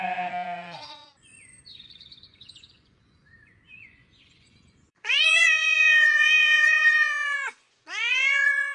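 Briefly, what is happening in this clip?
Sheep and lambs bleating: a string of high, wavering bleats, each falling in pitch.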